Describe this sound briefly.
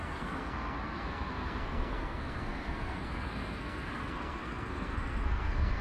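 Airbus A340-313 taxiing.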